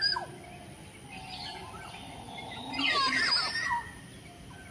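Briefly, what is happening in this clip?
Wild birds calling in the treetops: many short chirps and whistled notes.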